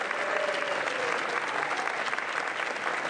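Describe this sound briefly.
A large standing crowd applauding steadily.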